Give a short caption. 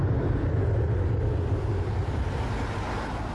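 Twin-engine jet airliner's engines running at takeoff power as it climbs away overhead.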